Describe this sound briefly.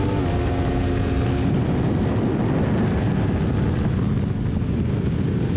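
Aprilia Tuono V4 Factory's V4 engine at racing speed on a circuit, revs climbing hard through the gears and dropping away under braking and downshifts, over a dense rush of noise.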